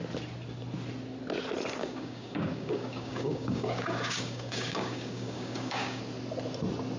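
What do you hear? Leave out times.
Hotel room door being opened, with the handle and latch clattering.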